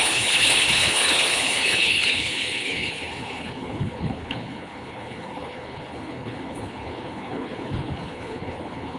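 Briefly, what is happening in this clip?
Handheld electric drill running.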